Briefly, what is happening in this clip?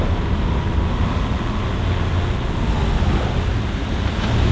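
Wind and waves rushing around a small sailboat beating to windward through a short, sharp chop.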